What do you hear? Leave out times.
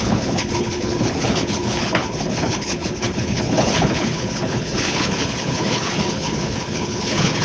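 Electric block-ice crusher machine running and crushing ice: a loud, steady mechanical noise.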